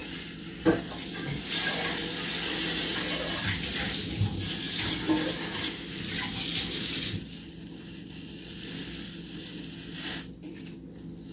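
Running water, a steady hiss that starts about one and a half seconds in and stops suddenly about five and a half seconds later.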